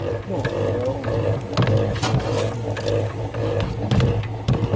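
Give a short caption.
Kitchen knife scraping and clicking against honeycomb and its wooden frame as wax cappings are cut off, in short scrapes and taps throughout. Under it runs a steady hum with wavering pitch, typical of honeybees buzzing around the opened comb.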